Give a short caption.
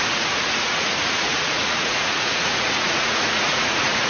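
Small hybrid rocket engine, burning high-density polyethylene fuel, being test-fired.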